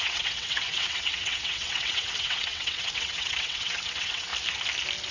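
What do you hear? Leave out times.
Battered tempe slices (tempe mendoan) deep-frying in hot oil in a wok: a steady crackling sizzle with many small pops, the turned slices frying until the batter sets dry and crisp.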